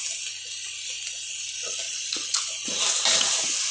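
Ranti (black nightshade) berries frying in a wok, a steady high sizzle, with a few light clicks of the spatula against the wok in the second half.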